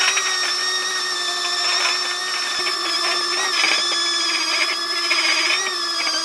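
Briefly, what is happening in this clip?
A power sanding disc running with a steady whine as it sands the steel ring of a fan housing.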